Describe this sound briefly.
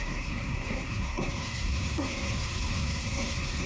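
Chopped garlic and onion sizzling in oil in a metal wok, stirred with a spatula.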